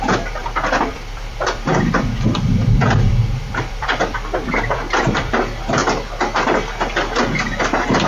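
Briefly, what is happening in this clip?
Precipitation striking the vehicle's roof and windshield, heard from inside as many irregular rapid taps and ticks.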